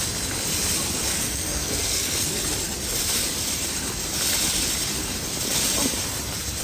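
Open-air street market ambience: a steady hiss of background noise with no clear voices or sharp sounds standing out.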